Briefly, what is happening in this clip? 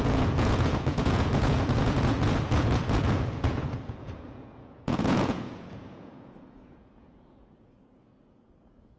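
Daytime fireworks display. After a quiet start come two single shell bursts.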